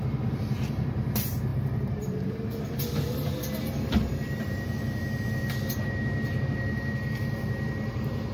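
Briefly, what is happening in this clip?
Interior of a Solaris Urbino 12 III city bus: the engine runs steadily as the bus draws up and stands at a stop.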